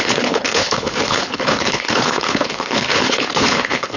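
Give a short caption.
Shiny plastic snack bag crinkling as hands squeeze, fold and pull it open, in a continuous crackle broken by a few brief pauses.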